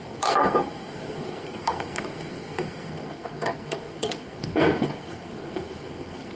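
Small metal clicks and clinks of an industrial sewing machine's feed dog and its screws being worked loose by hand and taken out of the machine. There are two louder clinks, about half a second in and just before five seconds, and lighter ticks in between.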